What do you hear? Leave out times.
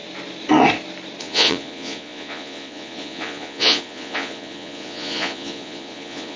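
Close mouth and breath noises of people eating by hand: a handful of short sniffs, smacks and breathy snorts.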